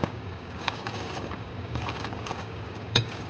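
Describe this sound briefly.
Mostly near silence.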